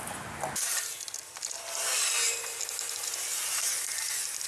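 Fingertips and fingernail rubbing and scraping at badge lettering and glue on a car's painted trunk lid. Faint scratchy rubbing with a few small ticks swells into a louder scrape about two seconds in.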